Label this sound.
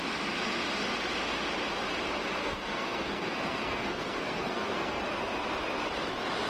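train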